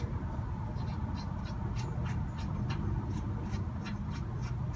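Hand ratchet clicking slowly and a little unevenly, about three clicks a second, as a shock absorber mounting bolt is worked loose, over a steady low hum.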